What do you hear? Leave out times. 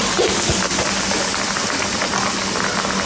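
Coated fish pieces shallow-frying in hot oil in a skillet: a steady dense sizzle full of fine crackles.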